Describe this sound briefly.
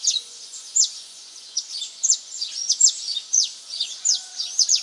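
Dawn chorus of small birds.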